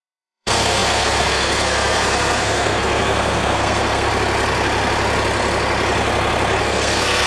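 Wind buffeting a handheld camera's microphone: a steady, loud rumble and hiss that cuts in abruptly just under half a second in, after silence.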